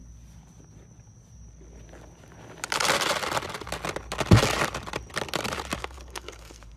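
A sneaker full of millipedes being shaken out: a dense crackling rattle and rustle of the millipedes and shoe, starting about two and a half seconds in and dying away some four seconds later.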